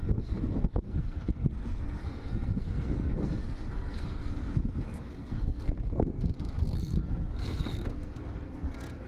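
Wind buffeting the microphone on a small open boat at sea, with water lapping and scattered short knocks.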